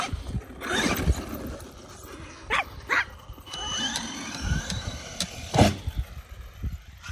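A small dog barking several times over the whine of an electric RC monster truck driving across dirt.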